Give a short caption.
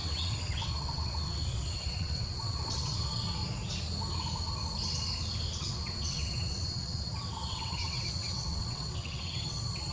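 Forest ambience.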